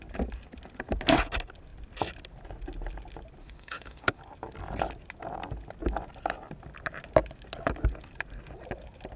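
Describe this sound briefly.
Underwater sound through a camera housing: scattered sharp clicks and knocks throughout.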